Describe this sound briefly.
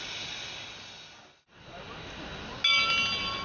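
Reading & Northern 425, a 4-6-2 Pacific steam locomotive, standing with steam hissing steadily. After a sudden break, its Steel Reading six-chime steam whistle sounds a string of loud blasts, each a chord of several pitches.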